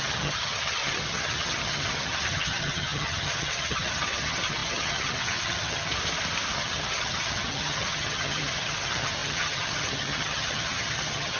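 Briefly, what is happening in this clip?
Water steadily running and trickling into a garden fish pond, with a few short low bumps on the microphone.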